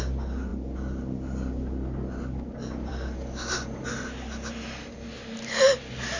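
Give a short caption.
A woman breathing heavily and shakily over a steady low hum.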